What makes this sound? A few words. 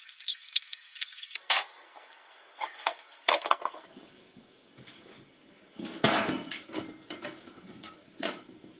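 angle grinder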